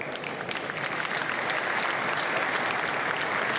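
Audience applauding, a dense patter of many hands clapping that swells louder about one and a half seconds in.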